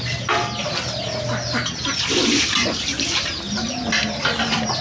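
Birds calling, with many short high chirps and a few lower calls, and three sharp clicks.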